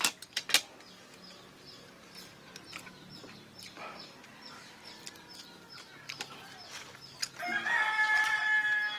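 A rooster crowing once: a single drawn-out cock-a-doodle-doo of over two seconds, about seven and a half seconds in, the loudest sound here. About half a second in there are two sharp clicks.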